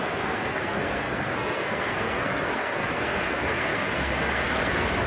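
River water rushing steadily, a constant even roar. A low rumble comes in about four seconds in.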